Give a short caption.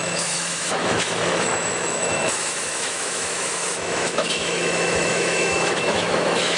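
Seedling-tray press and sowing line running.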